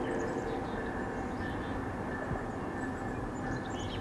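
Lull between blasts of an approaching freight locomotive's horn. The tail of the last blast dies away in the first half second, leaving a faint steady background with a few short, high chirps.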